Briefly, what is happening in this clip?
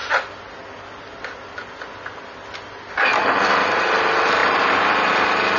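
A few handling knocks and clicks.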